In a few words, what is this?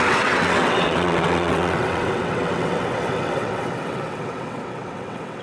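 bus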